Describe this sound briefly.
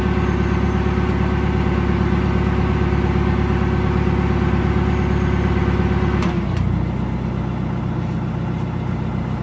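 Narrowboat diesel engine running at low, slow-cruising revs. Its note changes in steps several times as the throttle is eased up and down.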